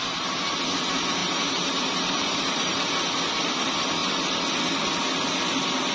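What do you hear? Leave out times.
Sawmill saw cutting through a small-leaf acacia log, a steady noisy running sound.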